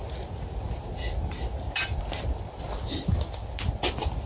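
Metal kettle being lifted off a tripod's chain hook over a campfire, giving a few clinks and knocks of metal on metal. A sharp clink about two seconds in is the loudest, and lighter knocks follow near the end.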